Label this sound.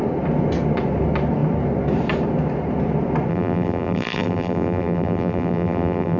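click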